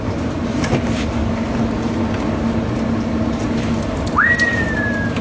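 A steady low hum with background noise. About four seconds in, a single whistled note jumps up sharply, then glides slowly down for about two seconds.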